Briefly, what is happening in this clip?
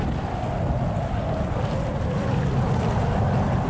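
Boeing 747 jet engines rumbling as the airliner touches down and rolls out along the runway, with wind buffeting the microphone.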